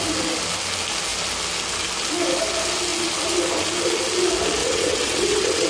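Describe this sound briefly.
Hot prawn thokku gravy sizzling softly in the kadai, a steady faint hiss as the cooking winds down.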